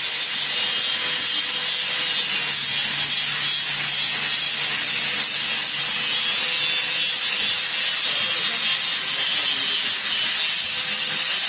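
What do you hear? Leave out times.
Handheld electric angle grinder running steadily with its disc pressed on a weld bead on steel tube: a continuous harsh hiss of metal being ground over the motor's steady hum.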